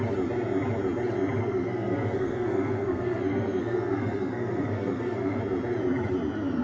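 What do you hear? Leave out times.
Loud amplified concert sound in an arena, distorted by an overloaded phone microphone into a dense, steady wash with a regular repeating pulse.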